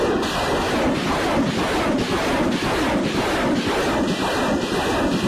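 BM-21 Grad multiple rocket launcher firing a salvo: rockets leaving in rapid succession, a loud continuous roar with about three pulses a second that cuts in suddenly.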